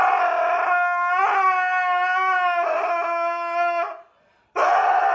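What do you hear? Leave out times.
A husky howling.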